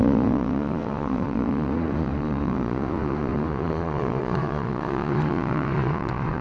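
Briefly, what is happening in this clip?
Nearby road traffic: a steady hum of motor vehicles.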